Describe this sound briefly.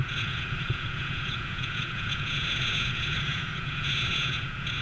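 Steady wind and road noise from a moving ride.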